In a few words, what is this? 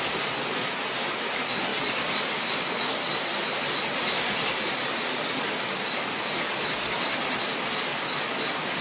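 chirping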